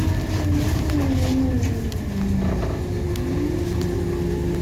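Scania K280UB bus heard from inside the cabin: the diesel engine's low rumble under the whine of the ZF automatic gearbox. The whine steps down in pitch during the first half as the bus slows, then holds steady, with a few light rattles from the cabin.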